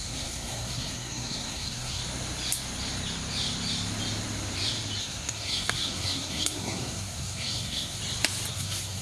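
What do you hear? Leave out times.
Hands patting and pressing dough on a wooden board make irregular dull thuds.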